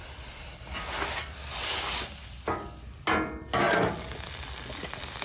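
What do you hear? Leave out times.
A paper towel pushed with a metal scraper scrubs across a hot steel flat-top griddle.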